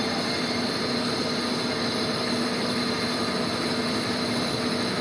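Lathe running steadily with a brake disc spinning on its spindle: a constant machine hum with a steady high hiss.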